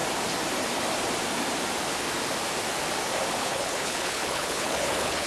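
Steady rushing noise of city ambience after rain, an even wash of wind and wet-street sound with no distinct events. A faint low hum comes in near the end.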